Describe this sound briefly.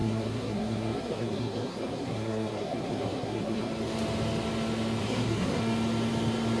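Tokyu 8500 series electric train running between stations, heard from on board.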